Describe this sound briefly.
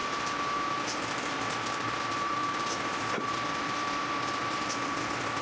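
Stick-welding (SMAW) arc crackling and hissing steadily as a fillet weld is run on a steel T-joint, over a steady high-pitched whine.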